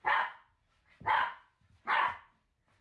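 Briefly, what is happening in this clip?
A puppy barking at a cat.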